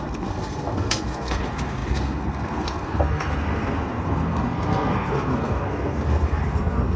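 Flea-market ambience: indistinct voices of people nearby, with a few sharp clicks and clinks of goods being handled, the loudest about a second in.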